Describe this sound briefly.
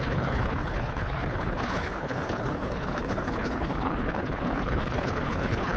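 A wooden roller coaster train running at speed, its rumble and rattle on the track mixed with heavy wind noise on the microphone of a rider's camera. The noise is loud and steady throughout.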